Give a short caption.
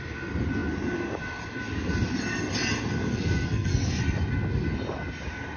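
Double-stack intermodal freight cars rumbling and clacking over a road crossing, with the crossing's warning bell ringing steadily.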